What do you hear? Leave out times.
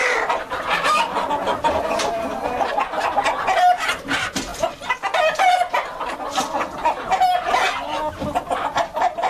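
A large flock of White Plymouth Rock chickens, hens and roosters, clucking and calling continuously in a dense, overlapping chorus.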